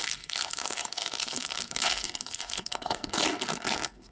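Foil trading-card pack wrapper being torn open and crinkled by hand: a dense crackle with two louder rips, about two seconds in and about three and a half seconds in. It stops just before the end.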